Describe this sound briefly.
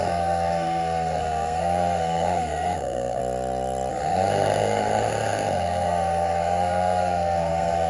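Chainsaw in an Alaskan mill running at high revs as it rips a slab off an oak stump.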